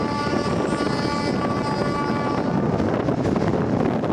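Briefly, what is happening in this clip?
Wind buffeting a microphone held out of the window of a moving passenger train, over the train's running noise.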